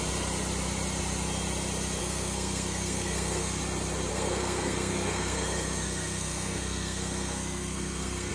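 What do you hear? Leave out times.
Pressure washer running steadily with a low hum.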